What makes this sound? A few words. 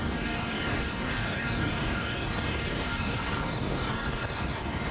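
engine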